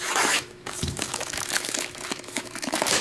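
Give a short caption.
Clear plastic shrink wrap being torn and peeled off a cardboard trading-card box.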